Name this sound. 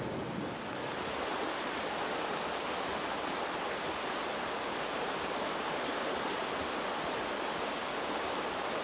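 rushing noise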